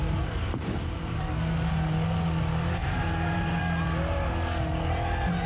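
Rock crawler's engine running hard under load as it climbs a boulder section, a steady deep engine note with a sharp crack about half a second in. Crowd voices are heard over it.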